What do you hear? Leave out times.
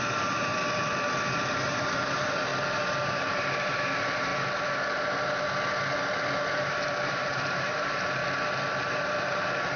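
Snowmobile engine running steadily at cruising speed along a groomed trail, a constant drone that holds its pitch with no revving.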